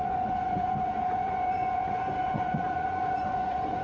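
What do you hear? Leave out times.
Electric local train's horn sounding one long steady blast over the rumble of the train running along the track.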